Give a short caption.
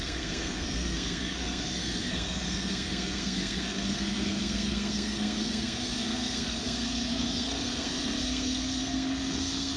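Airbus AS350 A-Star helicopter's turboshaft engine spooling up on the ground with the main rotor turning.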